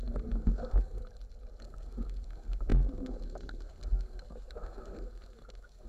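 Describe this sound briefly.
Muffled underwater sound from a camera in a waterproof housing: a heavy, uneven low rumble of water moving past it, with scattered knocks and clicks.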